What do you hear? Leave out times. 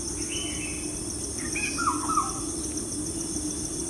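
Insects trilling steadily at a high pitch over a low steady hum.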